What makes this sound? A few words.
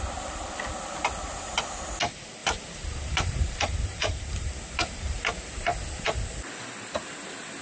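knocking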